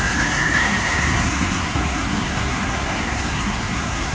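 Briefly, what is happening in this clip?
Commercial front-loading washing machine in its spin.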